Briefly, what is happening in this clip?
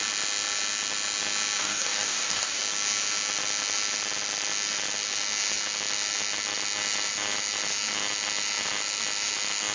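AC TIG welding arc on aluminum sheet.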